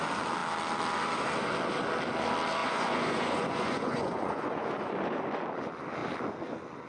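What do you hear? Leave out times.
Christy 463 PC hovercraft running fast on open water.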